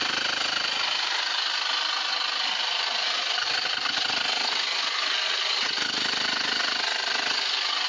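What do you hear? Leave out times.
Handheld jackhammer chipping into rock at a mine tunnel face, running continuously with a loud, dense hammering rattle.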